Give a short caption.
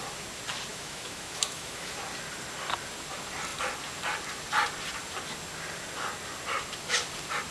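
Two dogs, a Labrador retriever and a Rhodesian Ridgeback mix, snuffling and moving about in snow.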